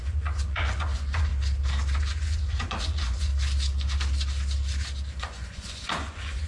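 Connecting-rod cap bolts being screwed in by a gloved hand: faint scattered clicks and rubbing of metal and glove, with one sharper click about six seconds in, over a steady low hum.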